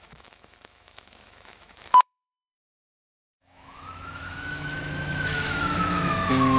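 Film countdown leader with faint crackle, then a single short 1 kHz beep about two seconds in, the two-pop sync beep. After a second and a half of silence, a swelling sound starts: one long tone that rises briefly and then slowly falls, like a siren winding down, over low notes that change every second or so.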